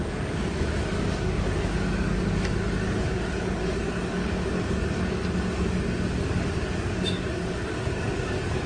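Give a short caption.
Hot oil sizzling in a wok as spoonfuls of batagor batter fry, over a steady low engine hum of motorbike traffic.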